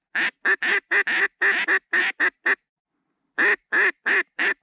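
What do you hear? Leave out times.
Mallard duck call blown by a hunter.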